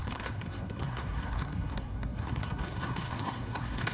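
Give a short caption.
Black plastic mailer bag crinkling as hands pull it apart and peel it away from a cloth bag inside, a run of small crackles.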